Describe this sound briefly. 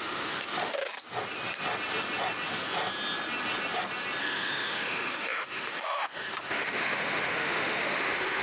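Hand-cranked bamboo bird-scarer mechanism clattering, with rapid irregular wooden clicks and knocks as it turns.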